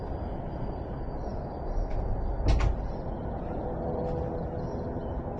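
Outdoor dawn ambience: a steady low rumble with faint bird calls in the trees, and a single sharp click about two and a half seconds in.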